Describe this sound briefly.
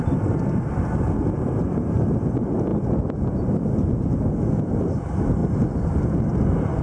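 Boeing 747 jet engines rumbling steadily as the airliner makes a low flyby, growing slightly louder.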